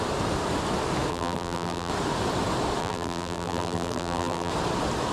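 River water rushing over rock ledges and small falls, a steady even rush.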